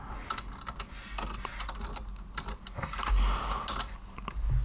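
Typing on a computer keyboard: a run of irregular keystroke clicks.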